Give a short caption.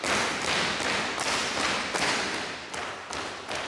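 A rhythmic marching cadence in a large echoing hall.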